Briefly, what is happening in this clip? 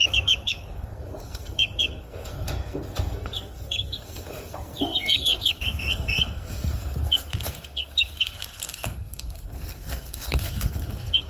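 Two-month-old Lemon Millefleur Sablepoot bantam chicks peeping in short, high calls, scattered through the whole stretch and coming in quick runs in places.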